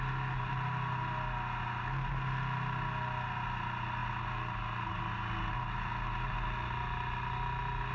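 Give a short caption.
Motorcycle cruising at a steady speed, its engine running evenly under a constant rush of wind and road noise, heard from a camera mounted by the front wheel.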